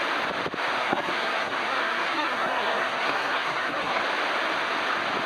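Heavy monsoon rain pouring onto the sheet roof of a covered walkway, a loud, steady hiss.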